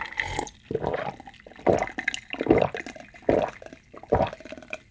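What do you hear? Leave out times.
Close-miked mouth sounds of eating.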